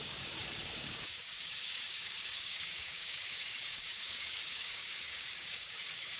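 Marinated lamb chops sizzling steadily on a very hot ridged grill pan, a soft continuous hiss. A low hum underneath stops about one and a half seconds in.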